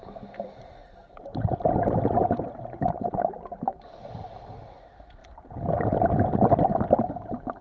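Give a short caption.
Scuba regulator breathing underwater.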